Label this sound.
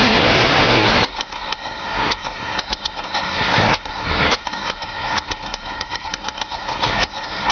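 typewriter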